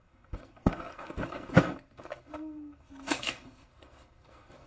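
Cardboard coffee-capsule boxes being handled and one box's flap pried open: a series of sharp knocks and papery rustles, loudest in the first two seconds, with a short hummed voice sound midway.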